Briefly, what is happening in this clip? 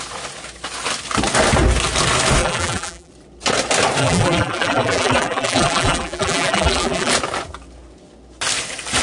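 Plastic bags and food packaging rustling and crinkling as they are handled, in stretches broken by short pauses, with a few knocks from packages set down.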